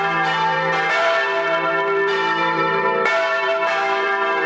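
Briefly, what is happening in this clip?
Full peal of four church bells cast by Rincker in 1953, tuned e' g' a' c", swinging on straight yokes and struck by their clappers in a continuous, overlapping sequence of strokes, each note ringing on under the next. Heard close up in the belfry, loud and steady.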